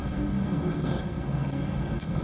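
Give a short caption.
A hand handling a paper desk calendar: scattered light scratches and paper clicks over a steady low hum.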